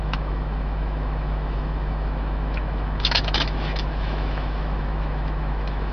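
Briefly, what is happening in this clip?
Light clicks of cooking utensils being handled beside the pot.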